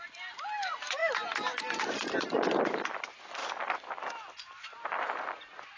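Scattered distant shouts and calls of people across an open soccer field, with a run of sharp short taps in the middle.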